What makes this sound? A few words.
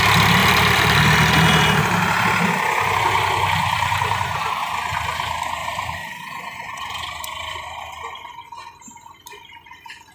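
tractor engine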